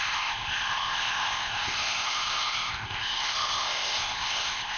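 Battery-powered Stihl chainsaw running and cutting into a wooden log, its motor pitch rising and falling as it cuts, with a brief dip about three seconds in.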